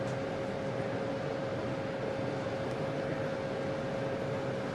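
Steady hum and rushing noise of a train standing at the platform, with a constant mid-pitched whine running through it.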